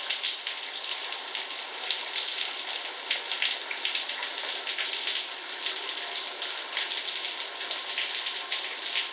Shower sound recording
bath, drip, drizzle, deluge, bathroom, downpour, water-falling, running, faucet, shower-sound, shower, water